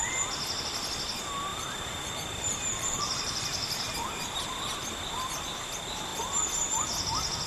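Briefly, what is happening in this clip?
Rainforest ambience.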